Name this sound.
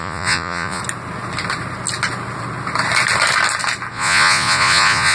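crinkling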